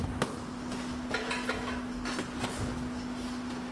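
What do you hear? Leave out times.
Boxing gloves landing punches in close sparring: irregular thuds and slaps of glove on glove, headgear and body.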